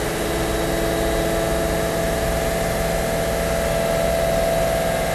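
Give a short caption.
Park Voyager CNC bridge saw's water-cooled blade cutting lengthwise through a stone slab: a steady whine over a grinding hiss.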